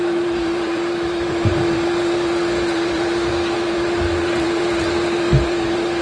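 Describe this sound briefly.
Ridgid shop vac running steadily with a constant hum over a loud rush of suction, vacuuming debris off a floor. There are occasional short knocks throughout.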